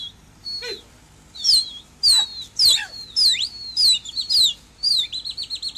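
Loud, sharp whistles repeated about twice a second, each rising then falling in pitch, then a fast warbling whistle trill from about four and a half seconds in. These are the whistles of pigeon keepers driving their flock to keep flying.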